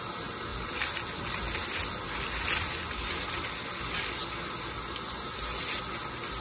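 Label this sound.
leaf rustling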